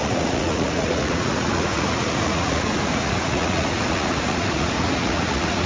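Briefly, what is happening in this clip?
Fast creek water rushing and splashing over rocks in a narrow cascade.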